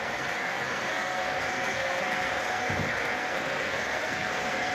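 Toy train's cars rolling steadily around a floor track close by, a continuous rattling whir of wheels on rail, with a steady whine that fades out about one and a half seconds in as the train draws past.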